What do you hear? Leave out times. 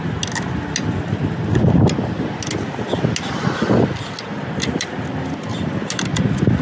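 Ratchet and 17 mm socket clicking and clinking on metal as the nuts of the stock engine motor mount are undone, in irregular sharp clicks.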